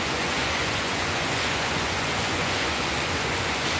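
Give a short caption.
Heavy rain pouring steadily, splashing onto a wet concrete yard and onto leaves and plant pots.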